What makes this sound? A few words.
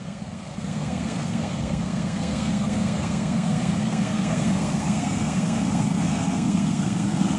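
racing kart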